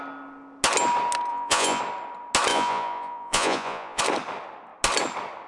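Seven pistol shots from an FK PSD firing 9 mm light hand loads, about one a second. Each hit on a steel target leaves a lingering metallic ring.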